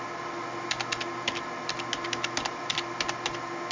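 Computer keyboard keys clicking as a password is typed at a login prompt: a quick, irregular run of keystrokes starting about a second in, over a steady hum.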